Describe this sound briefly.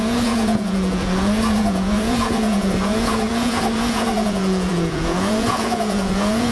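Modified cars' engines and exhausts revving.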